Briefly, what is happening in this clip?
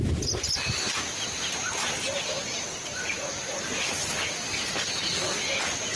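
Outdoor hillside ambience: an insect's steady high-pitched buzz with faint bird chirps and a few clicks.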